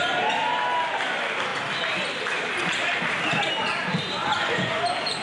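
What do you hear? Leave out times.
Live basketball gym sound in a large hall: a ball bouncing on a hardwood court amid players' and spectators' indistinct voices.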